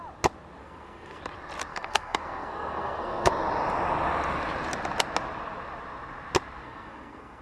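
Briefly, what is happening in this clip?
Airsoft gun shots.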